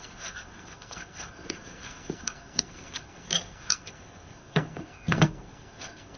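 Pliers and a thin metal rod working against the fan hub of a rusty cast-iron forge blower: light rubbing and scraping with scattered sharp metal clicks and knocks, loudest between about three and five seconds in.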